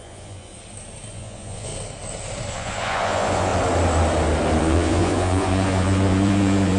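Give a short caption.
Single-engine propeller plane approaching and passing close.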